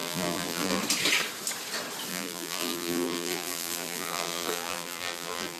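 Baby piglets grunting softly and moving about in straw bedding, with a few short sharp rustles about a second in.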